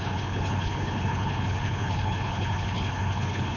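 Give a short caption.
Engine of a sand-dredging pontoon running at a steady, unchanging speed, a deep continuous hum with no revving.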